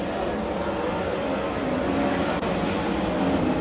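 Several 410 sprint cars' V8 engines running at race speed around a dirt oval, a loud steady blare whose pitch wavers as the cars go through the turns.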